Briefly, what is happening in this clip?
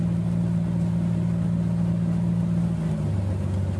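Boat engine running at a steady drone close by, with water churning in the wake.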